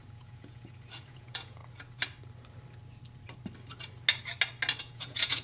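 Wrenches clicking and clinking against a bolt and steel rod coupling nut as the bolt is turned to force an ATV ball joint out of its spindle: a few scattered clicks, then a quick flurry of them about four seconds in.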